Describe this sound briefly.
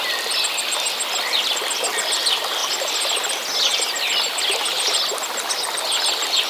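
Nature ambience: many small birds chirping and trilling over a soft, steady rush like running water, with a faint fast ticking high up.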